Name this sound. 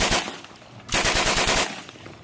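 submachine gun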